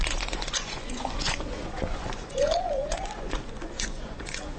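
Close-miked eating sounds: chewing a mouthful of century egg, with many sharp, wet mouth clicks scattered through, one louder click about half a second in.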